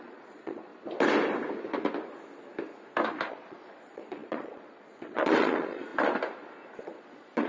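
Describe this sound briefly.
Aerial fireworks shells bursting overhead in a steady barrage of bangs at irregular intervals, each trailing off in a fading echo.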